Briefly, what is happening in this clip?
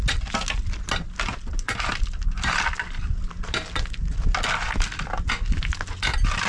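A pick and a shovel digging into stony soil: sharp metal-on-stone strikes and scraping of earth and gravel.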